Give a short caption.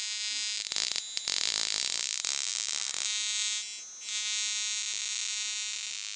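High-voltage spark from a flyback transformer driven by a 555-timer ignition coil driver: a loud, steady electrical buzz with a high whine and hiss.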